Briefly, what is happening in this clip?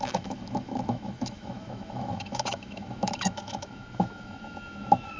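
Breakaway PLA support material being picked and scraped off a 3D-printed part by fingers and a flat tool: irregular small plastic clicks, cracks and scratches.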